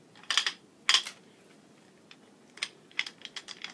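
Sharp metallic clacks and clicks from a Ridgid OO-R ratcheting hand pipe threader and its die head being handled: two louder clacks about half a second and a second in, then a quick run of small clicks near the end.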